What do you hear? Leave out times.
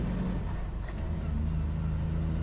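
Kenworth road train's diesel engine heard from the cab, pulling away and working up through the gears, its pitch stepping at each shift while a high turbo whistle rises and falls.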